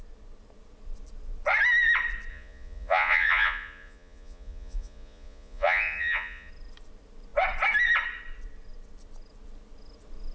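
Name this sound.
animal call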